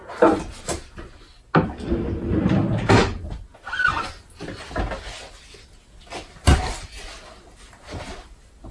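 Wooden knocks and clatters of a plywood strip being handled on a miter saw bench and against its fence, a few sharp knocks with scraping between them, the loudest a little over two and a half seconds in. At the very start, the whine of the Makita sliding compound miter saw's blade falls away as it spins down.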